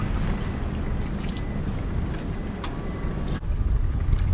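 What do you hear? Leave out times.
Evinrude outboard motor running at speed with wind and rushing water.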